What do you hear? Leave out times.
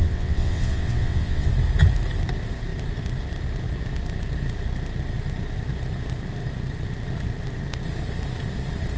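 Steady low rumble of a car driving, engine and tyre noise heard from inside the cabin.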